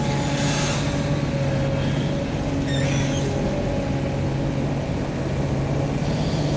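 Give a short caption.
Komatsu PC340LC hydraulic excavator's diesel engine running steadily under load while digging, with whining tones that rise and fall as the arm and bucket move.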